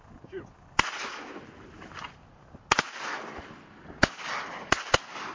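Shotguns firing at ducks: five sharp shots, the first about a second in, then one at about three seconds, one at about four, and a quick pair near the end, each with a short echo.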